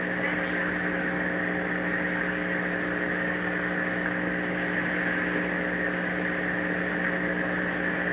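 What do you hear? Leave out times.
Steady electrical hum of several fixed tones over a low hiss, the self-noise of a security camera's built-in microphone.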